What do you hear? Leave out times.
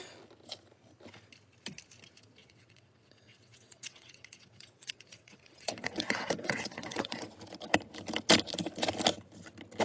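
Plastic phone mount being clamped and adjusted on a car's rearview mirror.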